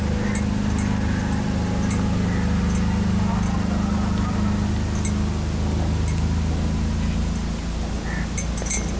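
A low steady hum with faint small clinks and ticks scattered through it, the sharpest ones near the end.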